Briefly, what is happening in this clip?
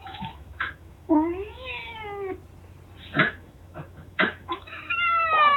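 Cats meowing: two drawn-out meows.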